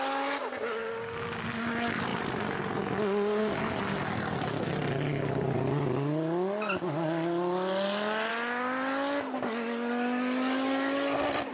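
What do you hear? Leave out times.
Race car engines at full throttle. A Porsche 991 Cup car's flat-six fades as it pulls away.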